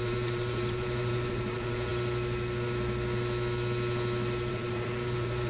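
Steady low electrical hum with a constant tone and hiss underneath, with a few short runs of faint, evenly spaced ticks.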